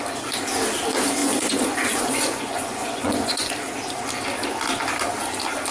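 Kittens eating dry kibble from a plastic bowl: faint, irregular crunching and clicking of the pellets.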